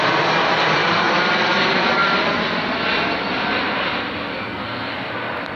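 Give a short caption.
Airbus A321-200 airliner on landing approach passing low overhead.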